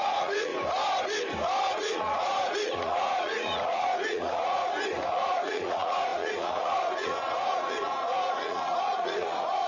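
Large stadium crowd shouting a rhythmic chant, about two syllables a second, over regular low thumps. A steady held tone joins about six and a half seconds in.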